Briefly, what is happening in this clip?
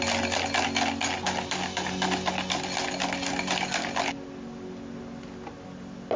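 Wire whisk beating a creamed butter mixture in a glass bowl.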